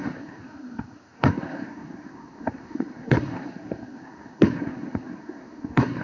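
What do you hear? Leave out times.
Aerial firework shells bursting overhead in a steady volley.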